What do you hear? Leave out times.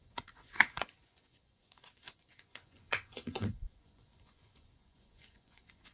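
Pink slime squeezed, stretched and pulled by hand.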